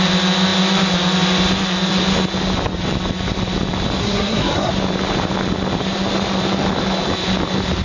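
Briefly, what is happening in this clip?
Quadcopter drone's electric motors and propellers giving a steady high buzzing hum, heard on the drone's own microphone.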